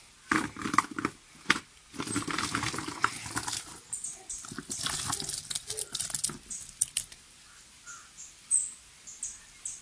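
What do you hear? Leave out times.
Chopped fruit salad tipped from a bowl into a plastic basin.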